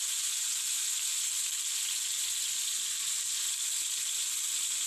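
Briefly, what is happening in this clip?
Marinated chicken pieces sizzling steadily in hot oil on a flat tawa griddle as more pieces are laid in by hand.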